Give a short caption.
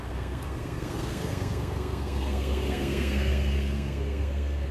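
Busy street ambience: motor traffic running past steadily, with people's voices in the background.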